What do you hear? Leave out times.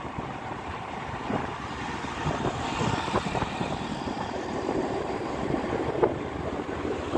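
Steady road and traffic noise from moving vehicles, with a couple of sharp knocks.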